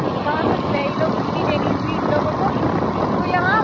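Steady rush of wind across the microphone, mixed with the running engine and road noise of a moving motorbike.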